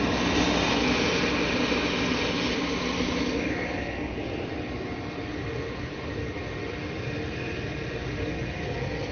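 Car wash central vacuum system running: the Sonny's blower and separator unit give a steady, loud mechanical drone with a whine in it. It is a little fainter from about three and a half seconds in.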